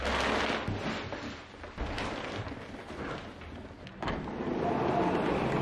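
Plastic packaging film rustling and crinkling as it is bundled up, with large cardboard sheets scraping and one sharp knock about four seconds in.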